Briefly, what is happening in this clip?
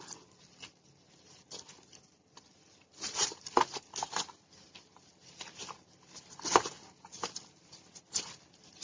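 Disposable plastic food glove crinkling and rustling as a hand mixes and presses sticky glutinous rice with seaweed flakes, in irregular soft crackles and taps.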